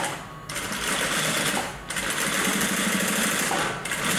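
Sewing machine stitching through waxed canvas, a second line of topstitching beside the first. It runs in short goes: a quieter run about a second in, then a louder steady run from about two seconds in that stops briefly about four seconds in before starting again.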